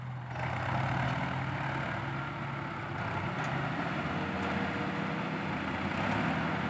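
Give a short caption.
Diesel engine of a Hino dump truck running and revving while the truck tips its bed to dump a load of soil.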